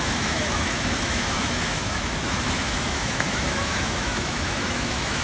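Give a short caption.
Steady outdoor background hiss with faint, distant voices of people.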